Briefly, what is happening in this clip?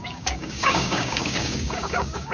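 Several chickens of a backyard flock, roosters and hens, clucking.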